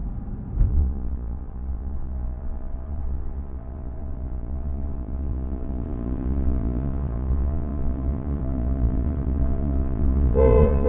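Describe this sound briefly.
Low rumble of a car on the move, heard from inside the cabin.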